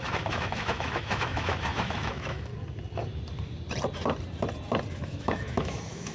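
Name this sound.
spray bottle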